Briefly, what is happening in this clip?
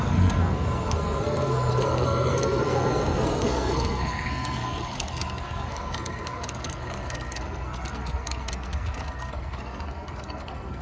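G-scale model train passing close by.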